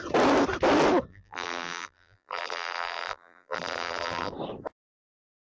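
A person breathing loudly and forcefully in four separate noisy breaths, each about half a second to a second long. The sound cuts off suddenly about four and a half seconds in.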